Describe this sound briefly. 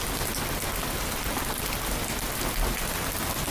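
Cold, hard, near-freezing spring rain falling steadily, with many sharp drop impacts ticking through it. A low, uneven wind rumble runs underneath.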